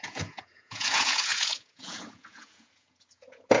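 Trading cards being handled: light clicks of cards at the start, then a papery rustle of about a second as the stack is flicked and slid, and a softer rustle after it.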